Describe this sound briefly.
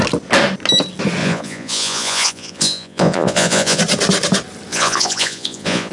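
Close-up steak preparation sounds.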